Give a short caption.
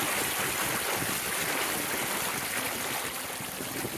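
Water rushing and churning in a small sailboat's wake past its rudder, with wind buffeting the microphone.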